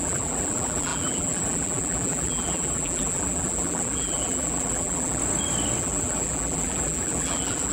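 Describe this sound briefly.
Steady high-pitched insect chorus.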